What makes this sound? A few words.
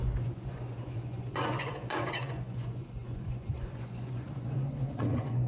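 mountain coaster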